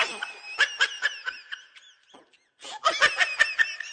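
A child laughing in quick bursts, falling quiet about two seconds in, then breaking into another run of laughter near the end.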